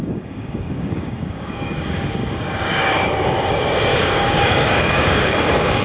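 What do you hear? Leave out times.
Boeing 777-200ER's twin jet engines on landing approach, passing low overhead.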